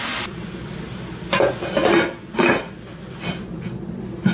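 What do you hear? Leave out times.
Gyoza frying in a frying pan: a steady sizzle under the glass lid.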